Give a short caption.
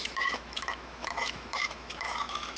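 Metal spoon clinking and scraping against a stainless steel bowl while stirring rice, a run of quick irregular taps, a few of them ringing briefly.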